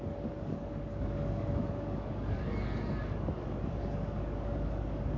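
Steady low rumble with a constant hum, and a short call that rises and falls about two and a half seconds in.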